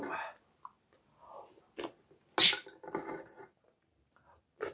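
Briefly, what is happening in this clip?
A person eating from a spoon close to the microphone.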